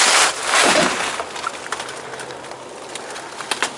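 Footsteps crunching in dry fallen leaves: two loud crunches in the first second, then a few faint clicks near the end.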